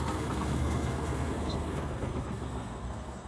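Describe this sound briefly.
Diesel engines of heavy earthmoving machinery running under load, with mechanical clatter.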